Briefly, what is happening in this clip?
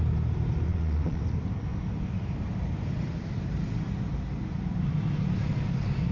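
Steady rumble of street traffic.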